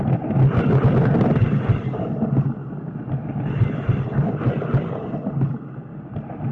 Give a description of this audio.
Sound recording of a train crossing (contact microphone)